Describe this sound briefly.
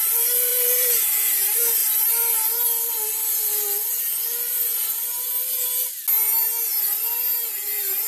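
DeWalt angle grinder with a cut-off wheel cutting through a rusted sheet-steel car floor pan: a steady motor whine whose pitch sags and wavers as the wheel bites into the metal.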